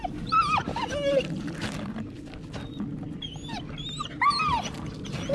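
A husky dog whining: a string of high, wavering whines that slide up and down in pitch, in short bursts with gaps between them.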